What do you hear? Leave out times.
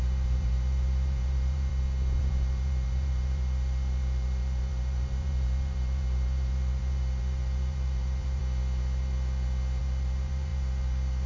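A steady, low-pitched hum that does not change, made of a few deep tones stacked together.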